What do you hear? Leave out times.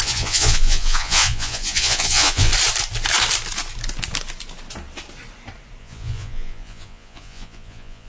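A foil trading-card pack wrapper being torn open and crinkled in the hands.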